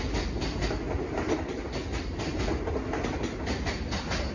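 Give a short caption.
R211 subway train pulling out of a station and passing close by. Its wheels click rapidly and unevenly over the rail joints above a steady low rumble.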